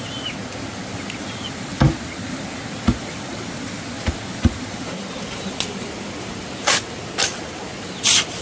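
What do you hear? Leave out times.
Several irregular sharp knocks.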